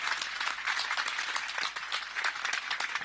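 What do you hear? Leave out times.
Crowd applauding.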